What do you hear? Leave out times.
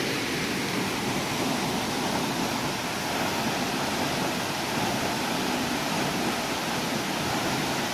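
Tall waterfall dropping from a cliff onto rocks, together with the rocky stream below it: a steady rushing of falling and flowing water.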